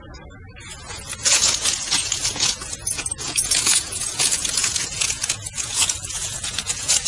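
Dry fallen leaves rustling and crackling as hands move through the leaf litter handling picked mushrooms, starting about one and a half seconds in with many irregular sharp crackles.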